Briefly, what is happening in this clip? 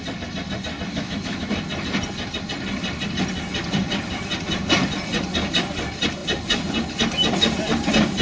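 Narrow-gauge saddle-tank steam locomotive pulling away with a train, its exhaust chuffing in a quick even rhythm over the hiss of steam from the cylinders. It grows louder as it passes close by.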